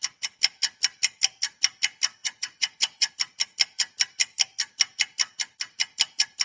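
Rapid, even ticking like a fast clock, about five sharp ticks a second, each fading quickly.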